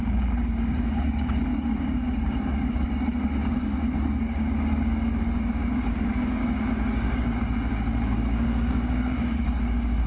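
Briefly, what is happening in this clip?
Super stock race car's engine running hard at racing speed, heard from inside the car's cockpit: a loud, steady drone.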